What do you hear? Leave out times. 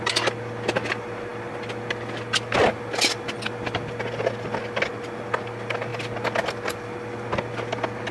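Handling noise from a Singer Simple sewing machine: scattered clicks and knocks of its plastic housing and tools on the bench.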